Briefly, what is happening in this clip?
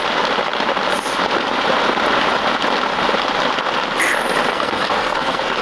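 Large open brush fire burning on a hillside, crackling steadily as a dense, rain-like hiss, with a few sharper pops.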